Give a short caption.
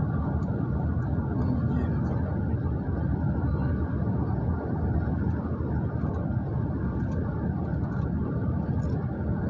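Steady road and engine noise heard from inside a vehicle moving at speed, a low, even rumble that holds at one level throughout, with a few faint clicks.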